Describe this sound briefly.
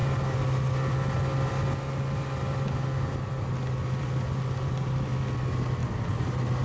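Snowmobile engine running at a steady cruising speed, heard from aboard the moving sled, with a constant hum and whine at an almost unchanging pitch.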